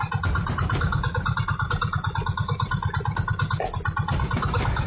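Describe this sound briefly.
Outrigger fishing boat's engine running steadily under way, with a fast, even beat to its note.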